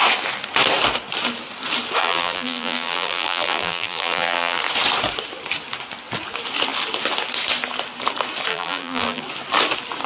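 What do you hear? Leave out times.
A plastic courier mailer bag and black bubble wrap being pulled open and crumpled by hand: continuous crinkling with many irregular sharp crackles.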